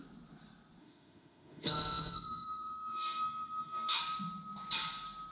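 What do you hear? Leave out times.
Altar bell rung at the elevation of the consecrated host.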